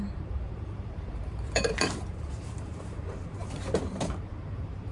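Ceramic bowls clinking and knocking against each other while cardboard packing is handled in a shipping box, with a cluster of sharp knocks about two seconds in and two more around four seconds, over a steady low rumble.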